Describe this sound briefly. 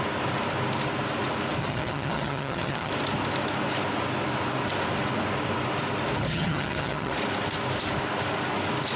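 Scissors snipping slits into a sheet of craft paper, short crisp cuts at irregular intervals, over a steady background hum.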